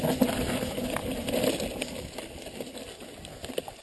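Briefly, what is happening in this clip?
Mountain bike riding down a rooty dirt trail: tyres rolling and the bike rattling, with frequent knocks as it goes over roots and bumps.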